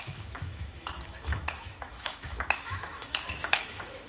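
Table tennis rally: the ball clicking sharply off the rackets and bouncing on the table, a quick, irregular run of several hits each second.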